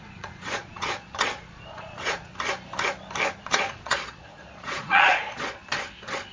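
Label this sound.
coconut grater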